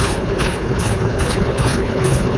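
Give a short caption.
Rattle can of black truck bed liner coating spraying as it is swept back and forth under a car.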